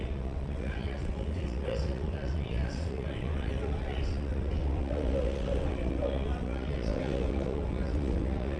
Soundscapes > Urban
Ambience Mexico City Indios verdes paradero night Take 2
Ambience in Mexico City at Indios verdes subway station 11 pm.
Ambience, Mexico, Anuncio, Metro, df, CDMX, paradero, verdes, indios, noche, night, Perifoneo, Mexico-City